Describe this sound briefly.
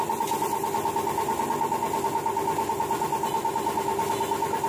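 A machine running steadily: a continuous drone holding two hum pitches, pulsing fast and evenly.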